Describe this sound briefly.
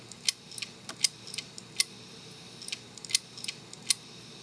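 Opened hard disk drive running with a steady whir from its spinning platter and motor.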